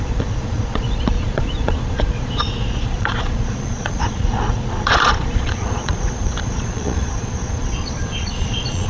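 Scattered light clicks and one louder knock about four and a half seconds in from a fishing rod and spinning reel being handled and set into a rod stand. Under them run a low wind rumble and a steady high insect buzz.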